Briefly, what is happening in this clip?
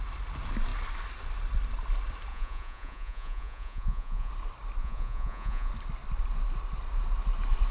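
Whitewater rapids rushing steadily around a kayak running them, heard close to the water, with a steady low rumble and a few dull knocks.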